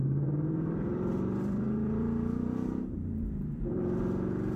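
2021 Ford Mustang GT's 5.0 V8 accelerating through the gears with C&L muffler-delete axle-backs and a Roush H-pipe, heard from inside the cabin. Its pitch climbs for about three seconds, drops briefly at a manual upshift, then climbs again.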